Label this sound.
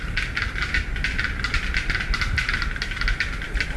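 capercaillie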